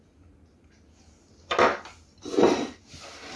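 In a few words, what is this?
kitchenware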